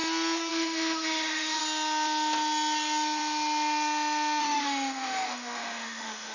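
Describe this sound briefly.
Handheld rotary tool with a felt polishing wheel: a click.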